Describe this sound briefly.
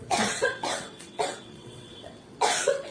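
A person coughing.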